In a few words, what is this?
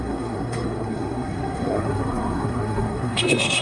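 road traffic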